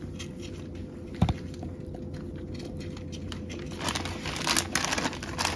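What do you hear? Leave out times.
Domestic cat crunching dry kibble topped with bonito flakes. Scattered crunches.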